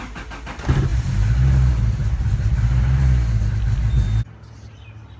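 A Honda B20 VTEC four-cylinder engine is cranked by the starter for about a second, catches and runs loudly and steadily, then cuts off suddenly near the end. It is started just after an oil change to circulate the fresh oil through the engine and the new filter.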